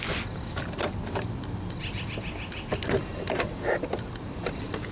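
Hard plastic clicks and knocks as a Jeep Cherokee XJ instrument cluster is handled and turned over on a wooden table, with a short rapid rattle about two seconds in. The sharpest knocks come about three seconds in and just before the end.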